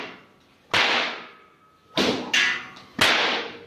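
A long Ponorogo pecut (cemeti whip) cracking four times: one crack about a second in, a quick pair about two seconds in, and the loudest just after three seconds. Each crack trails off in a short echo.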